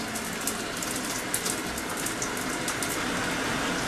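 Hot oil sizzling and crackling in a frying pan, a steady hiss with many fine pops throughout.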